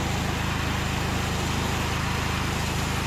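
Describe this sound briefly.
Pressure washer running steadily, its high-pressure jet hissing as it blasts the steel spring bars of a weight-distribution hitch lying on a wooden board, under a constant low machine hum.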